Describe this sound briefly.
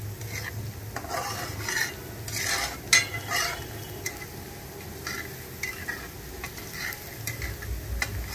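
A flat steel spatula scraping and stirring chopped onion frying in oil in a metal kadhai, in a run of short scrapes over a light sizzle. A steady low hum runs underneath.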